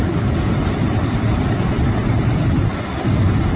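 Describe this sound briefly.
Small waterfall pouring over a rock ledge into a shallow pool.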